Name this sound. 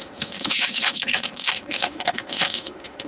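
foil wrapper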